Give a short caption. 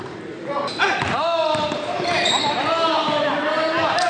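A basketball being dribbled on a hardwood gym floor, with sneakers squeaking sharply a few times as players cut and change direction.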